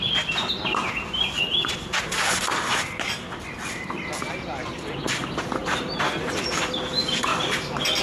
Zürich, Mythenquai, Schweiz - Tennisplatz, Sand
Spiel, Linienflugzeug, Strassenbahn, Zug.